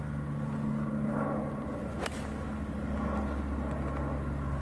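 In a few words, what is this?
golf shot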